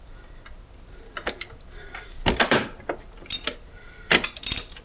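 Metal hand tools clicking and clinking on the exhaust valve adjuster of a GY6-type scooter engine as the tight valve lash is loosened off: scattered light clicks, with a quick run of louder clinks about two and a half seconds in and sharp ringing metallic clinks near the end.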